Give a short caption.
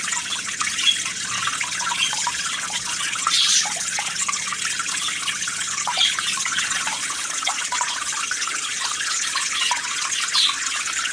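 Aquarium water trickling and splashing steadily.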